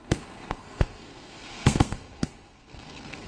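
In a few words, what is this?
fireworks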